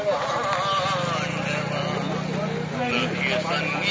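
Many people's voices talking and calling over one another in a crowd, with a low steady drone under them for about a second and a half in the middle.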